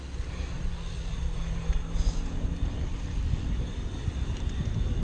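Wind rumbling over a helmet camera's microphone while riding a BMX bike along a dirt track, with the rolling bike underneath and a faint steady low hum.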